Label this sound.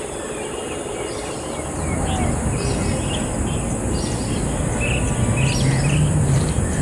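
birds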